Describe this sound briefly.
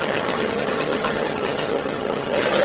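Stihl 07S two-stroke chainsaw engine bursts into life and runs loud and rough, its low-speed mixture screw just opened another full turn while the carburettor is being tuned.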